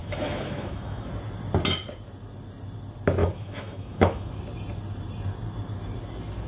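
A metal spoon scooping flour and knocking against a ceramic bowl and a plastic jar. There are a few sharp knocks: one about two seconds in, then three more between three and four and a half seconds.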